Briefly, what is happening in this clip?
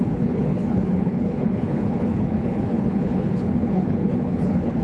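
Helsinki tram running along its rails.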